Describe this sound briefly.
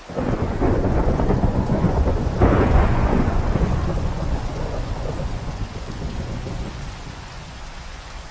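Thunderstorm: steady rain with two long rolls of thunder.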